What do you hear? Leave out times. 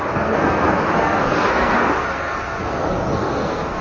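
Wind and North Sea surf on the beach.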